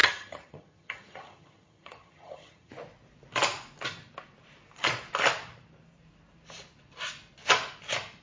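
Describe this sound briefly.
Hard plastic pieces of a Trixie Flip Board dog treat puzzle clicking and knocking as a Yorkshire terrier noses at its lids, cones and levers to get at treats.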